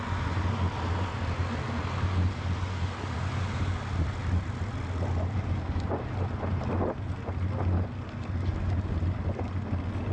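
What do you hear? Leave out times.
Wind buffeting the microphone of a bicycle-mounted action camera over a steady low rumble from riding on paving stones.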